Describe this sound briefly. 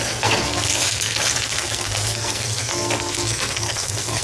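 Sea bass fillets sizzling in oil in a hot skillet, a steady hiss, with a few short scrapes and clicks of a metal fish spatula against the pan as the fillets are lifted out.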